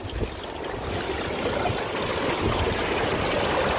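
Water running and trickling off a whitebait net as it is lifted and emptied, growing gradually louder.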